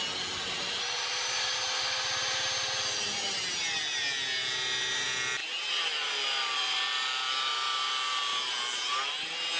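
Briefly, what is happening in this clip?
Electric angle grinder running and grinding a steel leaf-spring knife blank: a high motor whine over a harsh grinding hiss. The whine falls and recovers in pitch several times as the disc is pressed into the metal.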